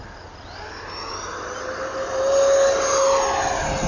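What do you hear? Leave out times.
Twin 12-blade 64 mm electric ducted fans of a FlyFans MiG-25 RC jet whining at reduced throttle as the model flies past.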